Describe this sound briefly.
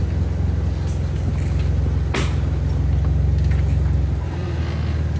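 Lifted off-road Jeep's engine running at low revs as it crawls down a rock ledge.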